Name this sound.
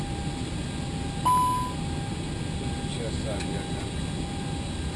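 aircraft cockpit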